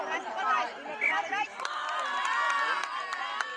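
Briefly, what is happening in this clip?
Several people's voices talking and calling over one another, many of them high-pitched.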